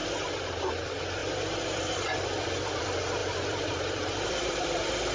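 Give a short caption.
An engine runs steadily with a low drone amid workshop noise, with faint voices in the background. The drone changes abruptly at cuts.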